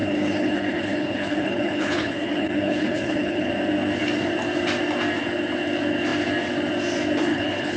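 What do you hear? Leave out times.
Washing machine running.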